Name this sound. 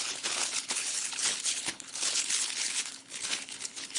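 plastic bag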